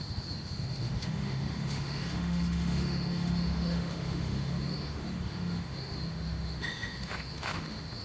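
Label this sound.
insect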